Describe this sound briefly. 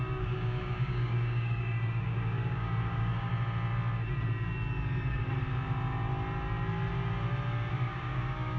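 Lamborghini Super Trofeo race car's V10 engine heard from inside the cockpit, rising and falling in pitch as it accelerates through the gears and slows for corners, over a heavy steady drone.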